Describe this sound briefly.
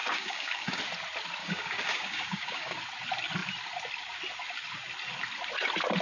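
Shallow stream running over rocks, with spells of irregular splashing and sharp knocks as people wade through the water searching for crabs.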